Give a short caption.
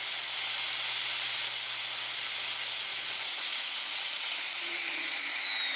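Makita 3612 plunge router cutting a shallow slot in wood: a steady high whine.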